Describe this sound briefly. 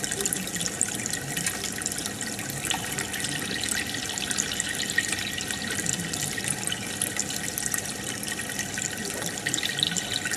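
Aquarium water trickling and bubbling steadily, dotted with many small drips and pops.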